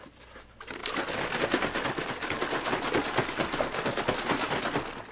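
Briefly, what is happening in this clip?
A thump as a salt canister is set on the table.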